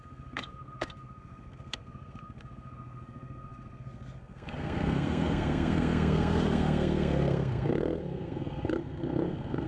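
KTM EXC-F 350's single-cylinder four-stroke engine idling quietly, with a few sharp clicks. About four seconds in, after a cut, the dirt bike's engine runs much louder, its revs rising and falling unevenly over rough ground with clattering knocks.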